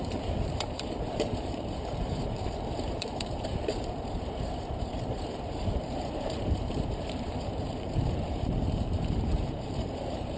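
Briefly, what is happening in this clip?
Mountain bike rolling slowly along a dirt singletrack: a steady low noise of the tyres on dirt and loose rock, with a few sharp clicks and rattles from the bike over bumps.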